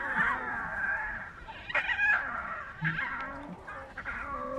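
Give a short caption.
Tiny lion cubs calling with high, wavering mews.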